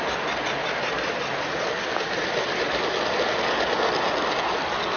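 G scale model train running on its track, with a fast rhythmic clicking of about five a second that fades out in the first second, leaving a steady running noise.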